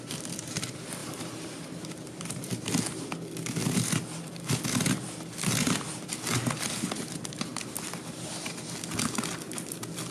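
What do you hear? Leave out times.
Heavy packing tape being peeled and torn off a cardboard shipping box by hand: irregular crackling and crinkling.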